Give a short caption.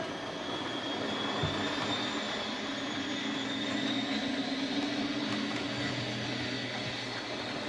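Electric motor and gears of an O gauge model rail bus running along the track: a steady hum with a high whine that slowly rises in pitch, and the wheels running on the rails.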